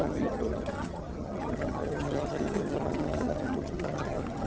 Benkovac, Benkovački sajam, Kroatien - Walk over the fair
Benkovacki sajam is an open air trade fair close to Benkovac. It takes place on the 10th of every month and is said to be the biggest in Dalmatia with thousends of visitors. You can buy vegetables and fruits, car tires, furniture, tools, pottery, homemade products, clothes, chicken, pigs, dogs, cattle ... A great possibility for the people to share news and meet each other.
Croatia, 10 October 2013, ~11:00